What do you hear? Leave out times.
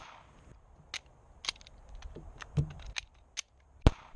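Taurus PT111 9mm pistol being drawn and worked through a malfunction-and-reload drill: about a dozen sharp metallic clicks and clacks of the slide and magazine, spaced irregularly.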